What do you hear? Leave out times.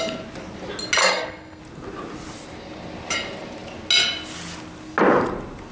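Cutlery clinking against plates and glasses at a dinner table: about eight sharp, separate clinks at irregular intervals, each with a short ring.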